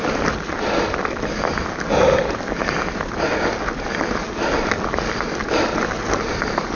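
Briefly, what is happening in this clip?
Specialized Enduro mountain bike riding over a dirt trail strewn with dry leaves: a steady rolling tyre noise with continual irregular crackling, clicks and rattles from the tyres and bike over the bumps.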